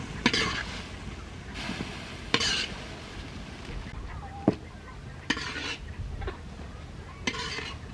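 A utensil scraping and stirring in a cooking pot: about five short scrapes, one every second or two, over a low steady background.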